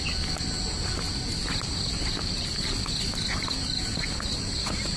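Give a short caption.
Steady high-pitched insect chorus, pulsing evenly, with short rising chirps now and then.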